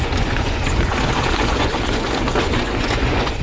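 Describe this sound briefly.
Wind buffeting a bike-mounted action camera's microphone, mixed with mountain-bike tyres rolling over a loose dirt and gravel trail on a fast descent.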